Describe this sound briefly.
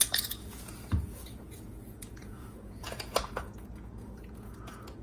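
Hand tools and small metal parts clicking and scraping as an RC truck's brushless motor is tightened into place.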